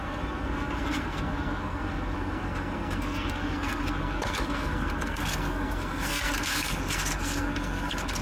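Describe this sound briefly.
Steady low hum of a running car heard from inside its cabin, with occasional short clicks of a plastic fork against a styrofoam takeout box.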